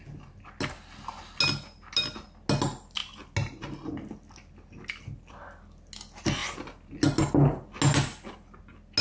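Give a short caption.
Metal spoon clinking and scraping against a ceramic bowl in sharp, irregular clinks as it scoops up the last of the rice and onions from a nearly empty bowl.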